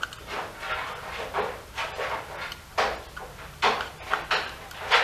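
Clear acrylic Raspberry Pi case being handled while the fan's wires are pushed onto the header pins: irregular plastic clicks and scrapes, the sharpest about three seconds in and near the end.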